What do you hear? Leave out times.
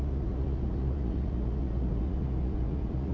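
Kodiak 100's Pratt & Whitney PT6A turboprop and propeller at takeoff power, heard inside the cabin, through the takeoff roll and the climb. A steady loud drone.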